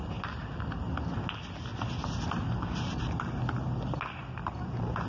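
About a dozen sharp, irregular clicks and taps from the phone being handled and moved while it records, over a faint outdoor background.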